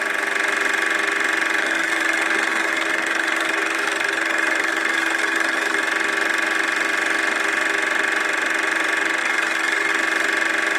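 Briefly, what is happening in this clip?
Super 8 film projector running: a steady mechanical whirr and hum of its motor and film transport that does not change.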